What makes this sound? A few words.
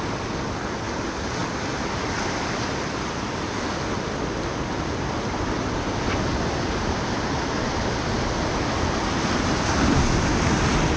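ocean waves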